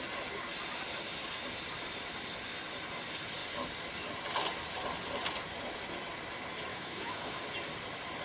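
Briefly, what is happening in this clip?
Wood lathe starting up and spinning a Siberian elm and resin bowl while a hand presses abrasive paste against it.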